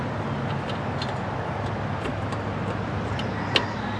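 Light ticks and clicks of a replacement Briggs & Stratton stator being set in place around the engine's crankshaft, with one sharp click near the end, over a steady low hum.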